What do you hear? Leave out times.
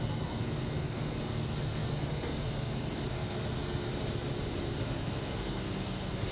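Dodge Charger's 3.5 L V6 engine and tyres heard from inside the cabin while cruising at a steady speed: an even, low hum of engine and road noise.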